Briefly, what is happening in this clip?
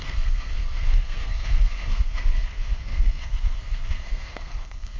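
Wind buffeting the microphone of a GoPro strapped to a walking Doberman's back, a loud uneven rumble, with knocks from the dog's movement jolting the camera.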